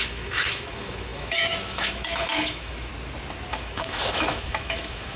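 Steel motorcycle exhaust elbow clinking and knocking against the engine and frame as it is offered up to the exhaust port, a few light metallic taps with a brief ring about one and a half seconds in.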